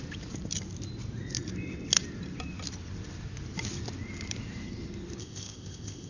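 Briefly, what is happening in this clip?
Knife whittling a wooden stick.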